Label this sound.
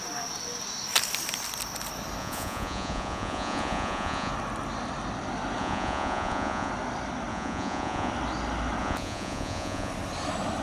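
plastic bag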